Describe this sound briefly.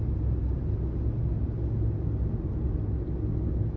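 Steady low rumble of a car driving on a snow-covered highway, heard from inside the cabin: tyre and road noise with engine hum.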